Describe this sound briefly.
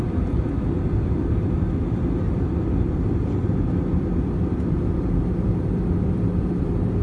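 Steady cabin noise inside an Airbus A320 on its descent to land, heard by the window over the wing: the engines and rushing air make an even roar with a constant low hum.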